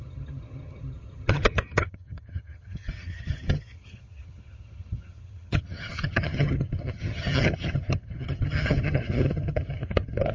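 Wind buffeting an action camera's microphone as a low rumble, with knocks and rustling from the camera being handled against a padded nylon jacket. The rustling and rumble grow rougher about halfway through.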